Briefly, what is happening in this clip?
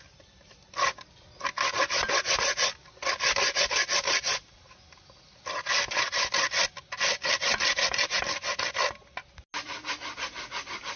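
Fruit being grated by hand on a grater.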